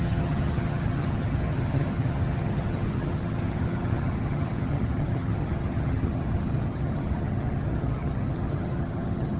Lithuania, Kloviniai, at cell tower
buzzing of transformers and other (natural/unnatural) sounds
Lietuva, European Union, 3 July, 14:55